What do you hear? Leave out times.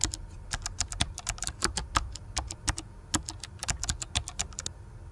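Fingers typing on a computer keyboard.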